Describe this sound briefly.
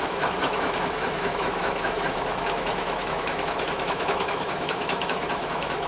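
Vertical milling machine running, its cutter taking a cut around a weld-built-up malleable cast iron axle ring, with a steady rapid ticking from the cutter teeth.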